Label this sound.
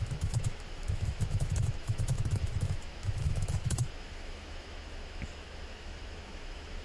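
computer keyboard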